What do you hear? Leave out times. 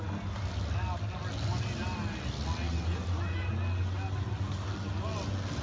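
Engines of small four-cylinder and V6 demolition derby cars running and revving together in a low, steady rumble, over crowd chatter.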